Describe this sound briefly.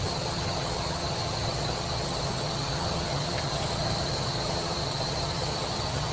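Steady woodland ambience: a continuous high insect trill, typical of crickets, over a low, even hiss.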